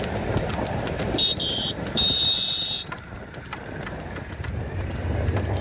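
Vehicle engines and road noise, broken by two short shrill tones between one and three seconds in. A low engine rumble swells near the end.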